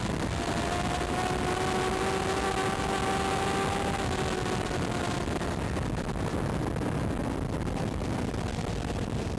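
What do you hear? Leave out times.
Suzuki GSX-R1000 inline-four motorcycle engine at track speed, heard from onboard.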